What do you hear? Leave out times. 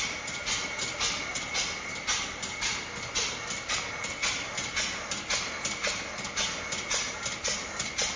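Fairbanks-Morse Model T 4 hp hit-and-miss engine running.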